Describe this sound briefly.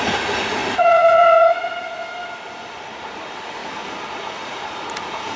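Locomotive-hauled passenger train passing slowly on the rails.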